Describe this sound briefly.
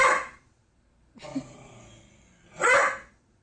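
A dog barking in single barks.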